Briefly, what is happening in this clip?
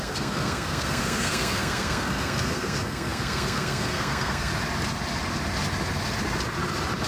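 Steady road, tyre and wind noise of a car cruising at highway speed, heard from inside the cabin.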